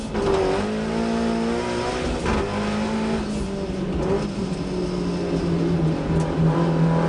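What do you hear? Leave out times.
Datsun race car's engine heard from inside the cabin, driven hard. The pitch climbs under throttle and drops back repeatedly as the driver changes gear and lifts for corners.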